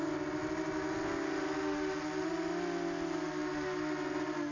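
Eachine Falcon 250 quadcopter's brushless motors and propellers whining in flight, picked up by its onboard camera's microphone, the pitch wavering and beating as the throttle shifts. A steady hiss of rushing air runs beneath the whine.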